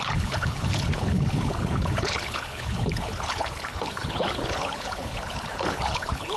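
Double-bladed kayak paddle dipping into river water and splashing with each stroke, the loudest splash right at the start and further strokes about every second, over a steady low rush of water along the hull.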